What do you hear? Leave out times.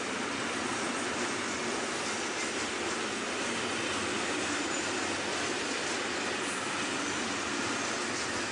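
Freight train of covered hopper wagons rolling past at speed close by: a loud, steady running noise of steel wheels on the rails that goes on without a break.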